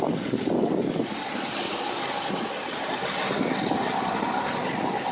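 City street traffic: a steady mixed noise of vehicles going by, more uneven in the first second or so and then settling to an even hum.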